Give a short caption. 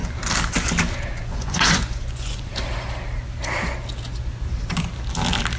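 Glossy green slime squeezed and kneaded by hand, giving irregular sharp sticky pops and crackles.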